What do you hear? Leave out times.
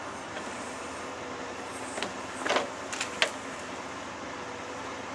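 CAT backhoe loader's diesel engine running steadily while it works its digging arm, stuck in mud.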